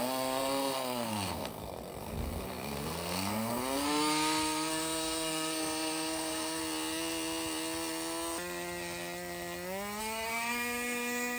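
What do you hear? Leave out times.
Small O.S. 15 LA two-stroke glow engine on a model plane, started with an electric starter: it catches with its pitch swinging up and down, settles into steady fast running.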